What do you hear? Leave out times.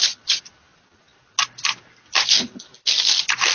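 A speedcube being turned by hand, its plastic layers clacking in bursts of rapid turns with short pauses between them.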